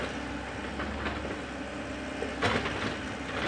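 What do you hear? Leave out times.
Komatsu wheeled excavator's diesel engine running steadily under load as the bucket digs, its pitch shifting now and then, with the bucket scraping and knocking against stony earth.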